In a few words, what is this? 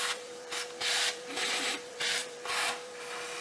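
vacuum cleaner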